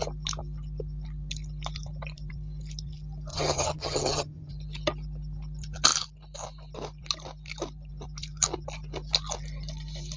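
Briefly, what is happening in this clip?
Close-up chewing with many sharp, irregular crunches as a person eats rice, vegetables and crisp fried papad by hand.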